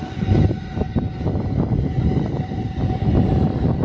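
Steam locomotive 30541, a Southern Railway Q class 0-6-0, rolling slowly into the platform with its train: a heavy rumble with irregular clanks from the wheels and running gear, and a steady high tone held over it.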